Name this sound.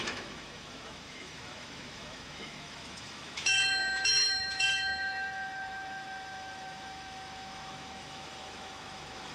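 signal bell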